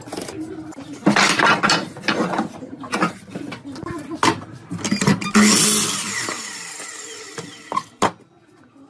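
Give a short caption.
Wooden boards knocking and clattering as they are handled and set down on a wooden workbench: scattered light taps.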